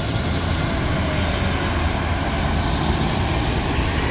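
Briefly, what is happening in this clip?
Double-decker tour bus passing close by.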